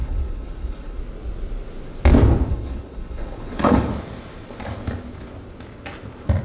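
Cinder-block wall being smashed down: two loud crashes about a second and a half apart as blocks break out and fall, then several lighter knocks of loose pieces.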